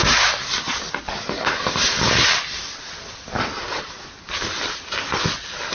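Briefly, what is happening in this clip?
Nylon shell of an Aegismax ultralight down sleeping bag rustling and swishing in irregular bursts as it is crammed by hand into its stuff sack.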